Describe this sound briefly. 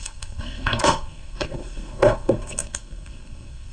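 Light, scattered metallic ticks and clicks of a hook pick and tension wrench working the pin stack of an American Lock 1100 padlock.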